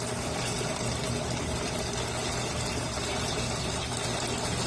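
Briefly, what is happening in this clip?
Consul 13 kg washing machine's drain pump running with a steady hum while drained wash water pours from the drain hose into a tub of soapy water.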